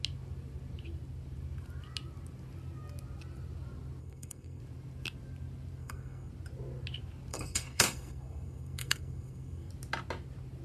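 Small nail scissors snipping and scraping lipstick over a glass bowl, making scattered light clicks and taps of metal and lipstick tubes being handled. The loudest cluster of clicks comes about seven and a half seconds in, over a faint steady low hum.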